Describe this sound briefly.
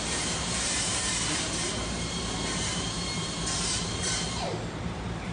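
Steady low machine hum, like an engine running, under a hiss of background noise.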